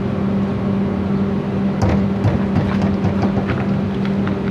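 A 14-pound sledgehammer swinging on a hinge, released from a 50 mm pull-back, strikes a caravan's side wall with one sharp knock about two seconds in. A second, smaller knock follows half a second later, then a few faint taps, over a steady hum.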